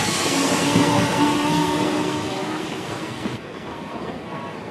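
Electric commuter train running past the platform: a loud rushing of wheels on rail, with a few steady tones over it. About three and a half seconds in, the sound drops to a quieter, duller platform background.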